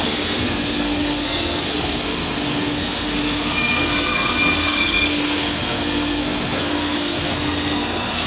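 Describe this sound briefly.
Steady din of a veneer slicer and other woodworking machinery running on a factory floor.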